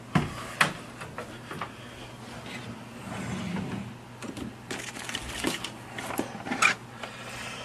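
A wooden dresser drawer being pulled open and socks rummaged through, then a plastic CD case handled: scattered knocks, clicks and rustles over a steady low hum.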